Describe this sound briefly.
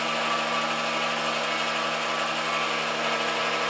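MDF rose engine lathe running a motor-driven guilloche cut: a steady machine whine made of several fixed tones.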